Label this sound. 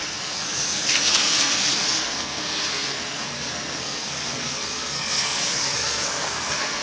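rain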